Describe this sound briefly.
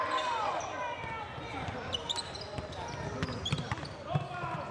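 Live basketball game sound in a large gym: the ball dribbling and bouncing on the hardwood court, sharp impacts, and indistinct shouting from players and people courtside.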